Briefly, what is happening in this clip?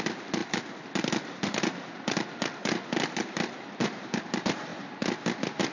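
Fireworks finale.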